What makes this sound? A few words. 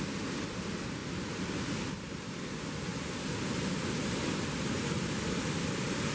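dam spillway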